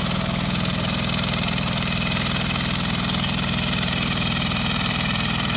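Hand tractor engine running steadily and loudly as it drives a turtle tiller (pagong) through soft, muddy rice-paddy soil.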